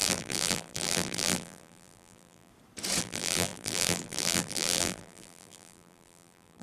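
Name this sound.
sewing machine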